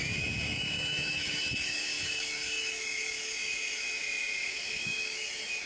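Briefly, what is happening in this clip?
Small electric R/C helicopter (Falcon-X) spinning up with a rising whine.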